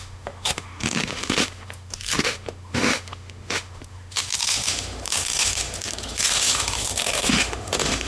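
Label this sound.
pork crackling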